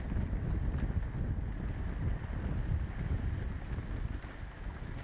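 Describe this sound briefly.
Heavy wind buffeting on an action camera's microphone over the rumble of a Specialized Enduro mountain bike's tyres rolling fast over gravel and rock.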